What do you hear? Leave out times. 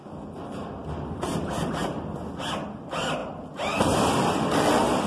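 Cordless drill boring a hole through a sheet-metal panel.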